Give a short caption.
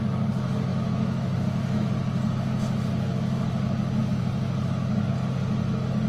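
A steady low hum that holds at an even level without change.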